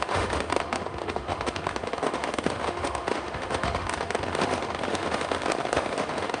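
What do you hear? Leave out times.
Fireworks display: a dense, unbroken barrage of rapid crackling and bangs with no pause.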